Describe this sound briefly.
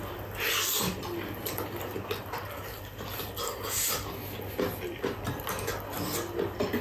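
Close-up mouth sounds of eating beef shank meat off the bone by hand: soft wet chewing and lip smacks.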